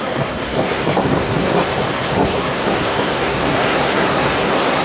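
Lembah Anai waterfall, about 35 m high, pouring into a rocky plunge pool: a steady rush of falling and splashing water.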